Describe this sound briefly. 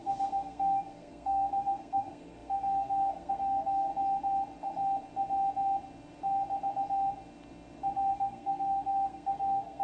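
Morse code (CW) from a shortwave receiver: a single steady-pitched tone keyed on and off in dots and dashes, sending the W1AW amateur radio bulletin that is being decoded to text live, over faint receiver hiss.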